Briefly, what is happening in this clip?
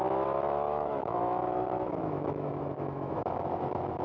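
Suzuki SV650 V-twin with a short Hindle aftermarket exhaust accelerating.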